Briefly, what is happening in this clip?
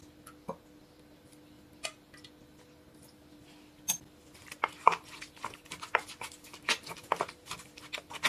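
A wooden pestle pounds eggplant, chillies and seasonings in a clay mortar.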